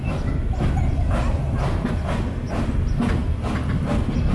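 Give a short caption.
Molli narrow-gauge steam train running, heard from aboard its carriage.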